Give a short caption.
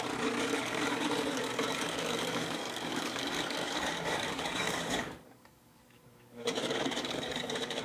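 Lionel 8404 PRR steam turbine model locomotive running on tinplate track: a steady whirring of its electric motor and gears with the rumble of its wheels on the rails.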